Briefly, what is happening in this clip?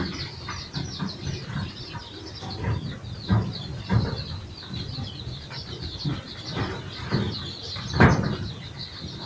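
A flock of week-old domestic chicks peeping constantly in quick, high chirps, with scattered knocks and clicks.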